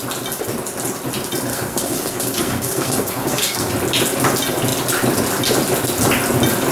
Largentière, France - Mining rain
In an underground silver mine, a tunel ambiance with mining rain.